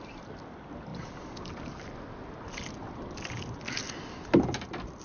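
Steady wind and water around a small boat, with scattered short rustles and clicks in the second half as a small herring is handled, and one short, loud falling sound a little before the end.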